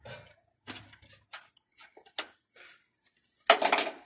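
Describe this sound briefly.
Hands working wires inside a metal air-conditioner control panel: scattered small clicks and rustles.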